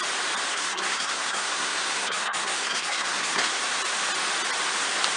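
Rain falling: a steady, even hiss with a few faint ticks.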